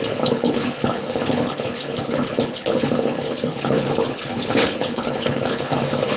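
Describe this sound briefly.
Water running steadily from a tap into a stainless-steel sink.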